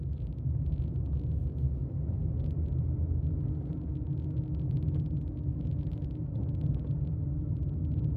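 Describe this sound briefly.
A car driving along a city street, heard from inside: a steady low rumble of road and engine noise, with the engine note slowly rising and falling as the car changes speed.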